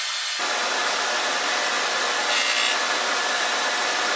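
Drum sander running with its dust-collection hose drawing air: a steady machine noise that grows fuller about half a second in. A brief, sharper high hiss comes about two and a half seconds in. The sander is taking a very light skim pass of a thousandth or two off thin glued-up inlay strips.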